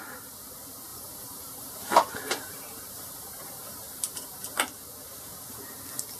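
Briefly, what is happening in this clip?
Allen key tightening the cap screws that hold the cross-slide nut on a Boxford lathe: a few light, scattered metallic clicks and taps.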